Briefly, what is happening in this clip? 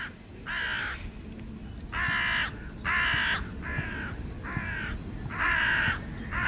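Hooded crows cawing.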